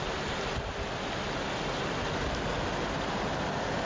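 Steady rushing of river water spilling over a low concrete weir, with wind on the microphone. A truck's engine and tyres grow steadily louder as it approaches across the bridge.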